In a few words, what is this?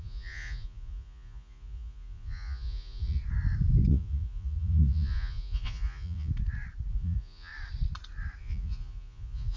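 bird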